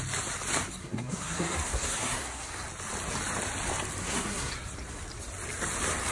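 Fabric car cover rustling and swishing as it is pulled off the car and bunched up by hand, close to the microphone.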